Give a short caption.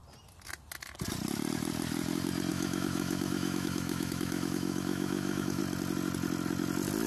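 Small two-stroke engine on a motorized bicycle, running hard and revving.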